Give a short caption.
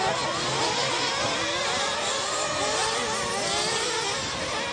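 Several radio-controlled racing trucks running on a dirt track, their motors rising and falling in pitch over one another as they accelerate and slow for the corners.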